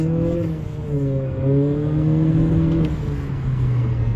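2020 Honda Accord's turbocharged four-cylinder through a Borla S-Type aftermarket exhaust, heard from inside the cabin under acceleration. The engine note climbs, dips briefly about a second in, climbs again, then falls about three seconds in and settles lower.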